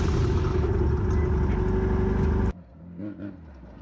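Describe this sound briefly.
Beetle-bodied off-road race car's engine running loud and steady, heard from on board.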